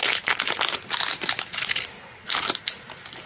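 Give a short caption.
Plastic trading-card pack wrapper being torn open and crinkled by hand.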